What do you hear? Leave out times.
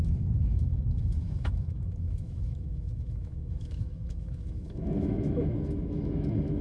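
Road and engine rumble inside the cabin of a Volkswagen New Beetle being driven, a steady low rumble.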